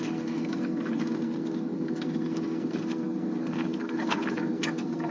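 Steady background hum in an engine shop, with light clicks and small rattles of parts and papers being handled on the workbench; the handling noises grow busier and louder near the end.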